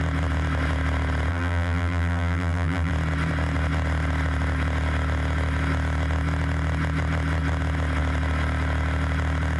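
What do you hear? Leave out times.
A quarter midget race car's single-cylinder engine running flat out at a nearly steady pitch, heard loud and close from on board the car.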